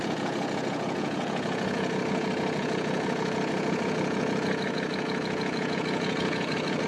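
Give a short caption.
Volkswagen Transporter T4's 2.5 TDI five-cylinder diesel engine (code ACV) idling steadily.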